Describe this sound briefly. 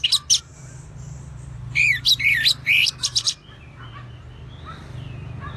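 Orange-headed thrush singing loudly in repeated bursts of varied, high whistled phrases and fast rattling trills, with short pauses between them.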